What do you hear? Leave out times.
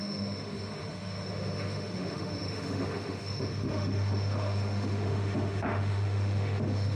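Steady low hum of bakery machinery.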